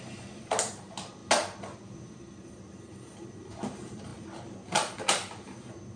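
A spoon clinking against a metal cooking pot and bowl while stirring soup: about six short, sharp knocks, the loudest about a second in and again twice around four and a half seconds in, over a steady low hum.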